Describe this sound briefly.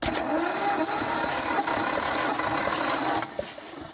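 Simms electric starter motor cranking a Gardner diesel engine.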